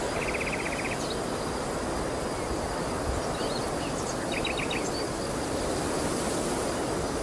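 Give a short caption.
Open-field ambience.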